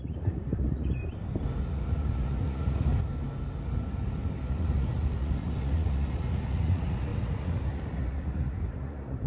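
Steady outdoor street noise: a low rumble of traffic with wind buffeting the microphone.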